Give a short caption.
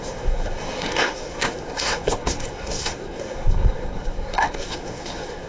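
Hands working inside an open computer chassis: scattered clicks, taps and rustles of plastic and metal parts and cables being handled.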